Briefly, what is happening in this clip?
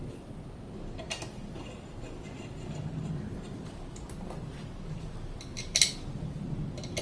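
Scattered sharp metallic clicks and clinks of a hand tool and screws being handled while the screws of a stepper-motor mount are tightened by hand.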